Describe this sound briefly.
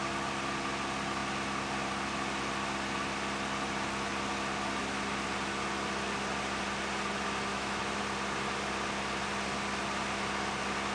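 Steady engine drone from a small aircraft: an even hum of several held tones that never changes in pitch or level.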